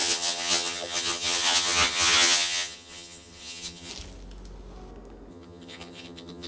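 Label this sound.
plastic bag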